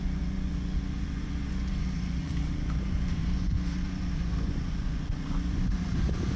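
Gasoline portable generator of about 7000 running watts running steadily, a constant low engine hum. A few soft knocks come in the second half.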